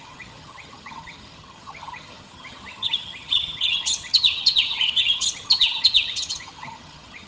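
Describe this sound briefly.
Cucak cungkok songbird singing.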